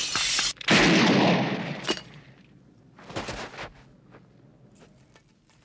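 Window glass smashing: a loud crash, then a second crash about half a second in that dies away over about a second. A few smaller crashes of breaking glass follow.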